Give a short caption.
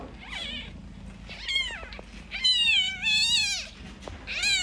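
Newborn kittens mewing in high, thin cries.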